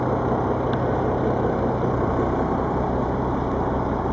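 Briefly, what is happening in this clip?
1982 Cummins 290 turbo diesel engine in a bus, idling steadily.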